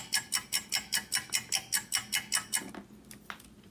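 Clock-like ticking, fast and even at about five to six ticks a second, dying away about three seconds in.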